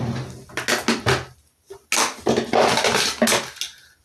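Rustling and clattering of small makeup items and cardboard packaging being handled and picked up, in two spells of a second or so each with a short pause between.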